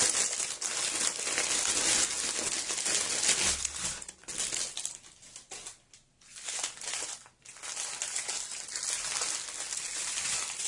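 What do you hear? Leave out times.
Plastic packaging crinkling and rustling as it is handled.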